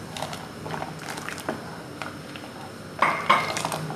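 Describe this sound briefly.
Plastic ladle stirring milk in a cooking pot, scraping and clicking faintly against the pot.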